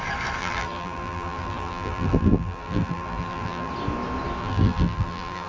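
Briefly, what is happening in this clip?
Sound of a clip playing on a phone: a motorbike running through mud, heard as a continuous rumbling noise with a few heavy thumps, under a steady high tone.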